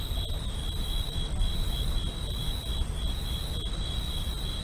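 Crickets chirping steadily in a fast, even pulsing trill, over a low rumble with a few faint clicks.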